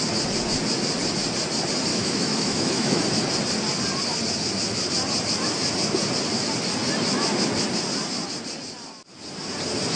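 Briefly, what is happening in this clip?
Recorded beach ambience: ocean waves washing on the shore as a steady rushing noise with a bright high hiss.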